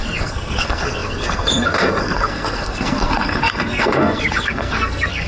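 A large flock of chickens calling, with many short, high, overlapping peeps and clucks. A few sharper knocks come about one and a half and three and a half seconds in.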